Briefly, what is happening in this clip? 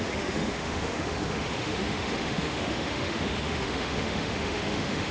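Steady rush of a forest stream's running water.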